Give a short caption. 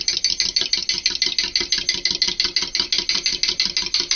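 Eggs cracked and their shells handled over a ceramic mug, with scattered light clicks and a couple of sharper cracks.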